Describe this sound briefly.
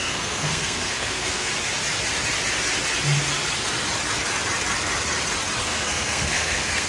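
Folder-gluer machine running: steady, even mechanical noise from its belts and rollers carrying cardboard blanks.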